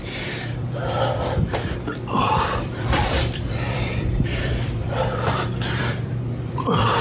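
A man breathing hard and fast, winded from burpees: quick, heavy breaths in and out, more than one a second, with a louder gasp near the end.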